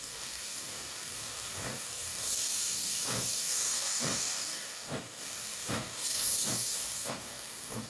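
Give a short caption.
Steam locomotive: a burst of steam hiss.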